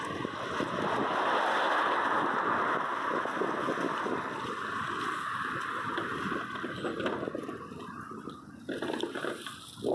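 Pancake ice floes drifting down a river, scraping and knocking against one another over flowing water: a dense crackle of small clicks, with a few louder knocks near the end.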